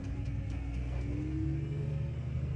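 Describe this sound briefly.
Case Maxxum 140 tractor engine running steadily while working a field.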